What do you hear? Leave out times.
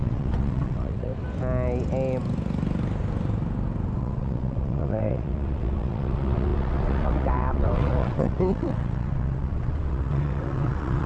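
Steady low rumble of street traffic and motorbike engines.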